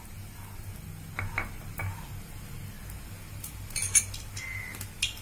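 A few light clinks of a metal spoon against a wok and a dish as melted ghee is spooned into the pan, the loudest about three and a half seconds in, over a faint steady hum.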